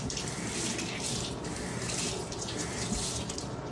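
Water running from a tap: an even hiss that wavers a little in loudness.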